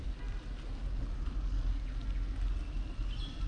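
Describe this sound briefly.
Wind buffeting the microphone of a camera riding on a moving bicycle: a low, uneven rumble that rises and falls with the gusts of airflow.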